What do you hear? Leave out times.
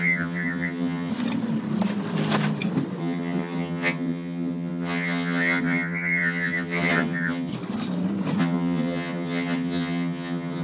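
Scattered light clicks and knocks of bench parts and packaging being handled, with three short bursts of rapid high chirping.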